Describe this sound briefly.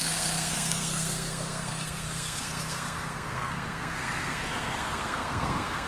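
An approaching train at a level crossing: a steady low hum.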